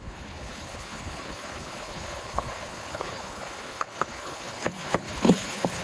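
Minced meat simmering in a large metal pan with a steady hiss, while a long metal spoon knocks and scrapes against the pan, stirring in the garlic: about ten sharp clicks, most of them from about three and a half seconds in.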